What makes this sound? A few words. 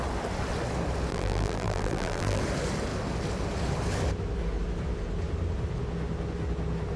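truck engine, river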